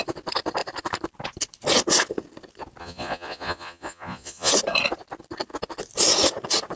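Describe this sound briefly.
Close-miked chewing and crunching of a mouthful of rice with stir-fried green peppers, with a ceramic spoon clicking and scraping against a glazed ceramic bowl now and then.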